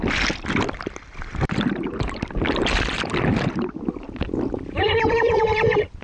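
Turbulent bubbling and splashing water from a plunge beneath the surface. About four and a half seconds in, a loud pitched cry is held for about a second, then a shorter rising one comes near the end.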